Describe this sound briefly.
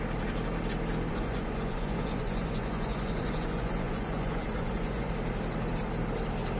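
Toothbrush scrubbing teeth, a continuous fast scratchy brushing, over a steady low engine hum.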